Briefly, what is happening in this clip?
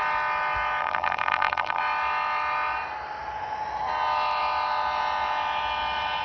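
Multi-chime diesel locomotive air horn from an HO-scale model locomotive's sound system, sounding five long blasts with short gaps, the fourth the longest, as the train approaches a road grade crossing.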